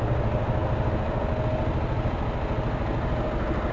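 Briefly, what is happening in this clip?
KTM 690 Enduro R's single-cylinder engine idling steadily.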